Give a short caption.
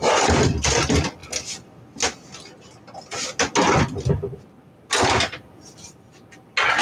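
Irregular clatter and rustling as computer hardware and cables are handled: plastic and metal parts knocked and shifted, and connectors pushed into place, in short uneven bursts.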